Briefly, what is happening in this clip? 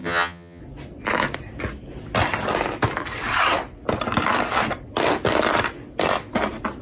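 Small plastic Lego bricks clicking and clattering onto a tabletop as loose pieces are picked through and sorted by colour by hand, with some rustling of plastic bags.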